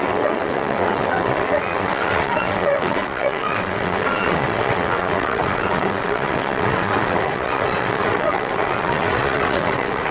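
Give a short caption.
Kintetsu 6200-series electric train running, heard inside the car: a steady hum of the traction motors and wheels with the clickety-clack of wheels over rail joints.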